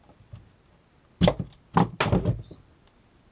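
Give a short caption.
A steel C-clamp being worked and handled on a workbench: scattered sharp metal clicks and knocks.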